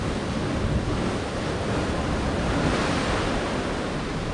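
Sea surf washing against a rocky shoreline, with wind gusting on the microphone.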